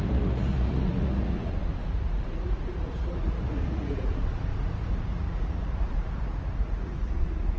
Perugia, Italy - pigeons
pigeons, street ambience, traffic